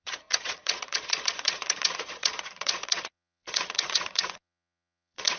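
Typewriter keys clacking in quick runs of strikes, about six a second, in three bursts separated by short silent gaps.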